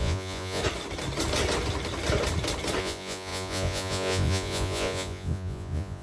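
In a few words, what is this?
sewing machine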